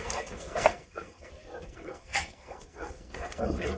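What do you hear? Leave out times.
Several Neapolitan mastiffs barking in short, irregular bursts as they scuffle with one another.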